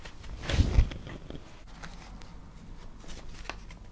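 A handmade notebook's paper cover and pages being handled and opened, with paper rustling and light taps, and a soft thump about a second in as it meets the cutting mat.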